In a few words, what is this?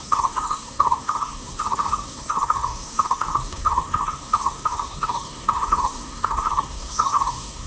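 bird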